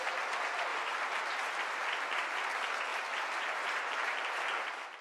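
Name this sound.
audience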